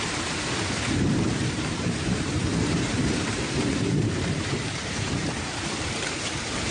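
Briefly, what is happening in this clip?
Hail and rain falling steadily in a storm, a dense even hiss.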